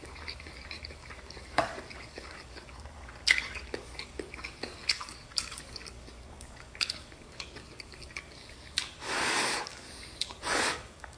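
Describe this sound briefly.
Close-miked chewing of stir-fried chow mein noodles and chicken.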